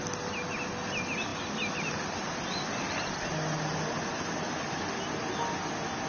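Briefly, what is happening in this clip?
Small mountain stream rushing and splashing over stones and fallen branches, a steady close-up water noise.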